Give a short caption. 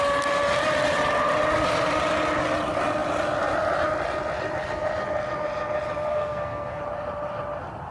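Pro Boat Zelos 48 RC catamaran's twin brushless electric motors whining at full speed over the hiss of water spray.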